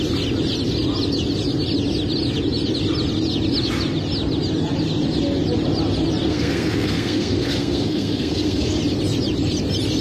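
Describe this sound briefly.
A large crowd of Cảo-cross chicks peeping together in a dense, unbroken chorus, over a steady low hum.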